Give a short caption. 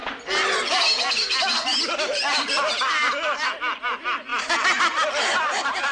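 Several voices laughing maniacally together, a dense chorus of quick, overlapping 'ha-ha-ha' cackles.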